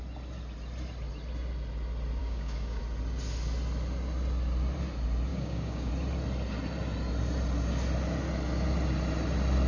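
Truck engine running with a steady low rumble that grows louder, and a short hiss about three and a half seconds in like an air brake.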